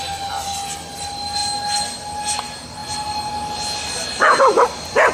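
Electric ducted fans of a radio-controlled Freewing Su-35S model jet whining steadily in flight under power. About four seconds in, a dog barks four times, louder than the jet.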